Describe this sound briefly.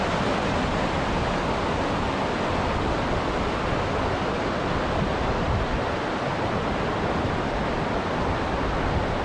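Small mountain stream cascading over rocks in a series of little waterfalls.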